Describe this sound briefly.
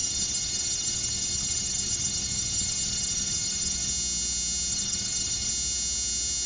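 Steady electrical hum and buzz with a high whine on top, unchanging throughout.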